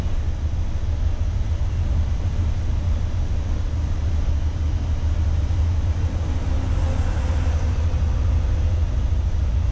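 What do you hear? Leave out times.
Steady low rumble of a Mercedes-Benz intercity coach's engine and tyres, heard from inside the cab while cruising on the highway.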